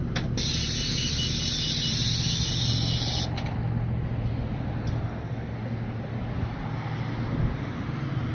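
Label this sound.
bus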